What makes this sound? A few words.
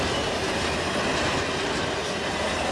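train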